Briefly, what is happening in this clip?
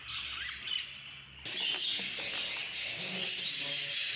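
Many budgerigars chirping and chattering without pause, a dense high twittering.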